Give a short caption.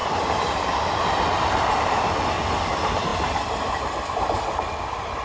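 Indian Railways express train of ICF coaches passing at speed.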